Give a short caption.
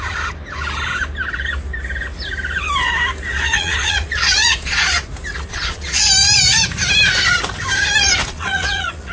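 Black-naped orioles fighting.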